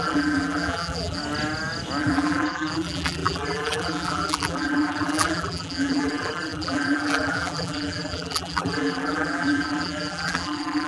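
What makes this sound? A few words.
animal calls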